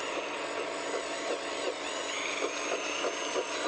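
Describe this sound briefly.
Engine sound of a 1/14-scale RC tracked loader, heard thin with no bass, like a small speaker, with a fast regular chug.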